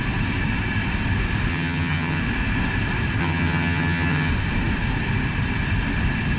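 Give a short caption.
Steady rolling rumble of a passenger coach running along the track, heard from inside the last carriage, with a faint steady high whine over it.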